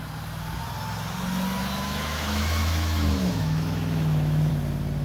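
School bus engine running as the bus drives past and pulls away, its pitch rising and then dropping about three seconds in.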